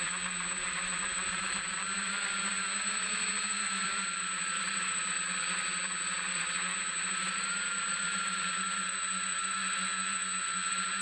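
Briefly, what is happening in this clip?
F550 hexacopter's six electric motors and propellers running in flight, a steady drone with a high whine whose pitch wavers up and down as the throttle changes, heard from a camera mounted on the frame.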